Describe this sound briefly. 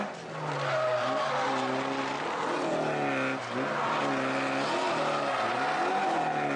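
Nissan 180SX's turbocharged four-cylinder engine heard from inside the cabin, revs swinging up and down again and again while the car drifts, with tyres skidding. The rear tyres are grippy Kenda KR20s, so the engine is being worked hard to keep the car sliding.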